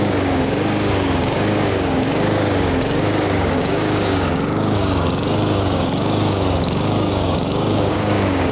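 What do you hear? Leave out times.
Honda GCV lawn mower engine running and surging.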